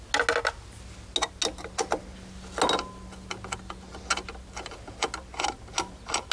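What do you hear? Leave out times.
Socket ratchet clicking in short, uneven runs as the bolts holding the old regulator rectifier to the motorcycle frame are undone.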